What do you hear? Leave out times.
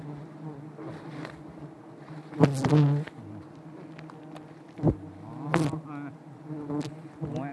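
Disturbed wild honeybees buzzing, a steady, dense hum of many bees close to the microphone. A few loud knocks and rustles break in.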